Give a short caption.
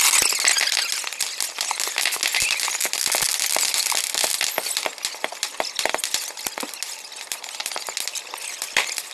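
A large bonfire on a boat crackling and popping densely, with louder spells of crackle coming and going.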